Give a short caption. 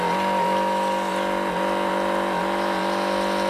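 Motor of a radio-controlled model S-boat running under throttle, a steady whine with several held tones.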